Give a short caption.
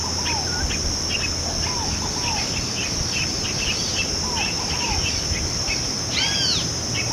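Wetland ambience: a steady high-pitched insect chorus.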